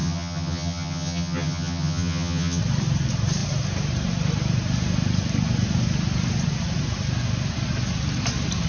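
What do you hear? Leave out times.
Steady outdoor background noise.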